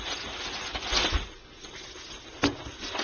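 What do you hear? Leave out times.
Cardboard box and packing material being handled, rustling and scraping, with a couple of sharp clicks or knocks.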